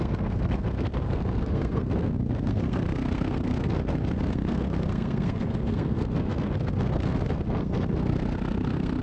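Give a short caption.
Yamaha XT660X's single-cylinder four-stroke exhaust running steadily while the bike is ridden, picked up close to the exhaust, with wind buffeting the microphone. The engine note rises and falls a little with the throttle.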